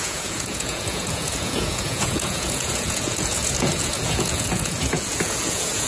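Food sizzling faintly on a wire grill over glowing charcoal, with scattered small crackles and pops.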